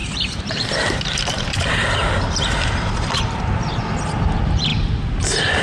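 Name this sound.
water splashing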